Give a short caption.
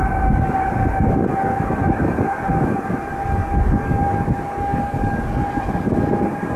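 Boeing 777F freighter's GE90 turbofan engines spooling up for takeoff.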